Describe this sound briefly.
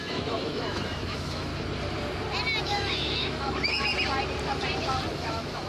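Ferry boat engine running steadily as a low hum.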